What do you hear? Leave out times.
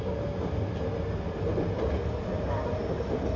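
Hankyu 8000 series electric train running, its Toshiba GTO inverter and traction-motor whine slowly rising in pitch as the train gains speed. Under the whine are the rumble of the wheels on the rails and scattered clicks of rail joints.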